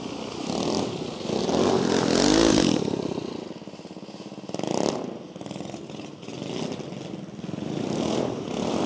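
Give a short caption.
Small gas drift-kart engine revving up and down again and again through the slides, over the hiss of plastic HDPE sleeves sliding on concrete.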